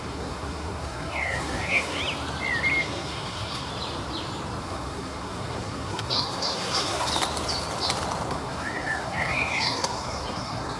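Small birds chirping in a few short runs, some calls sliding in pitch and some short and high, over steady outdoor background noise.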